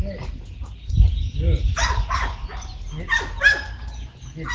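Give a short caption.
Dogs barking at a distance in short repeated calls, over a low gusty rumble of wind on the microphone.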